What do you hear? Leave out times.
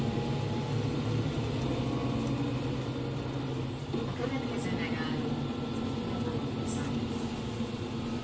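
The Mercedes-Benz OM906 LA six-cylinder turbo diesel of a 2003 Mercedes-Benz O530 Citaro city bus, heard from near the engine, pulling away and running steadily under load through its ZF automatic gearbox. Over the engine note runs a whine that rises and falls in pitch, from a differential that is loud on this bus.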